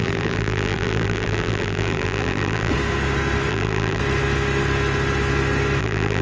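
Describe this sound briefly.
1960 Mercury Merc 700 two-stroke outboard running steadily under way.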